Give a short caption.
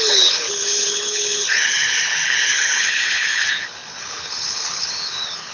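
Electric drive motors of a remote-control toy excavator whining as the arm digs and lifts a bucket of sand. The pitch rises and falls with each movement.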